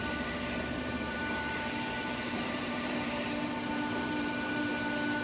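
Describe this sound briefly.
W28K-89 pipe bending machine running through a bend: a steady machine hum carrying several steady whining tones.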